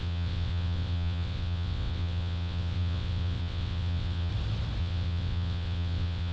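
Steady outdoor background noise on a nest-cam microphone: a low, unsteady rumble under an even hiss.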